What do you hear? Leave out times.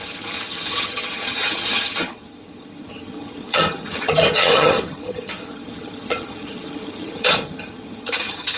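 Stick arc welding on steel plate.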